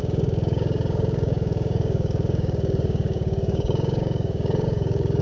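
Honda ATC200S three-wheeler's single-cylinder four-stroke engine running steadily while riding, its exhaust beat dense and even.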